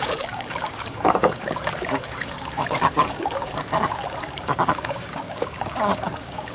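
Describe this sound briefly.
Water trickling steadily at a pond's edge, with hands handling opened freshwater mussel shells and beads on wet rock.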